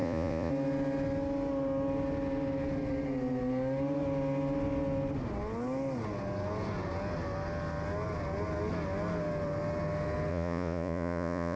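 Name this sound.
snowmobile engine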